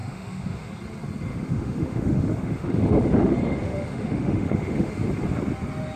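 Wind buffeting the microphone in gusts, a low rumbling rush that swells to its strongest about halfway through.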